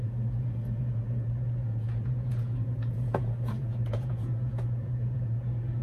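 Cardboard and plastic toy packaging being handled: a short, loud scrape or rustle at the start, then a few light taps and clicks over the next few seconds, over a steady low hum.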